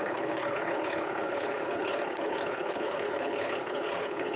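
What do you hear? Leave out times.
A BLUEROCK MWS-808PMO motorized wire stripper runs steadily: its 1 HP gear-driven motor and cutter rollers hum, with scattered clicks.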